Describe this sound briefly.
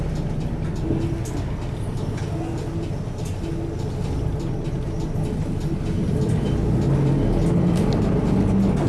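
Inside an Isuzu Erga Mio city bus: its six-cylinder diesel engine running.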